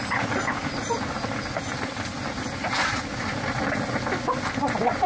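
Steady hiss of food cooking over a wood fire, with scattered crackles and clicks and one louder crackle about two and a half seconds in.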